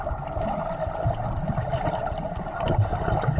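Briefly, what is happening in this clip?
Water heard underwater through a camera in a waterproof housing.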